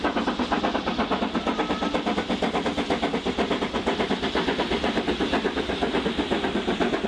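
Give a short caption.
BR Britannia Class 4-6-2 steam locomotive No. 70000 'Britannia' labouring up a steep 1 in 60 bank under a heavy load, its chimney giving a rapid, unbroken chatter of exhaust beats.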